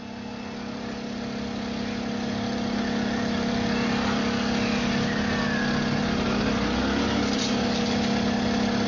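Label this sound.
motorcycle engine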